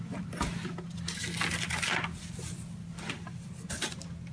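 Handling noise from a plastic socket-set case: a few light clicks and knocks, with a louder rustling scrape about two seconds in, over a steady low hum.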